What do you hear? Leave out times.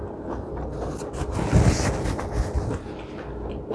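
Close-miked chewing and biting, with soft wet mouth clicks and small crunches, as a mouthful of chewy, crunchy food is eaten by hand.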